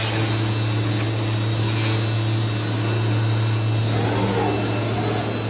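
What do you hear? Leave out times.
Routech Oikos CNC machining centre with a large circular saw blade running.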